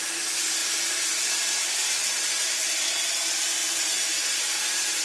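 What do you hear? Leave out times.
Hoover LiNX Signature 18-volt cordless stick vacuum running steadily: a hum under a loud, high hiss of rushing air.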